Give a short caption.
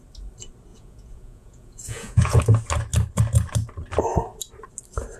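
Hand-work noise as stiff nylon trimmer line is pulled with pliers through the holes of an aluminium trimmer head: a quiet start.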